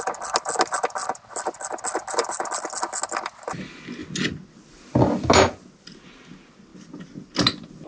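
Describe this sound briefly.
Metal hand tools clinking and knocking on the aluminium parts of a Rohloff Speedhub while its hub cap is pulled off.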